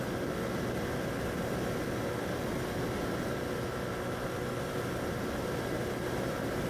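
Honda CG 125 motorcycle's single-cylinder four-stroke engine running steadily at cruising speed, mixed with the rush of wind over the handlebar-mounted microphone.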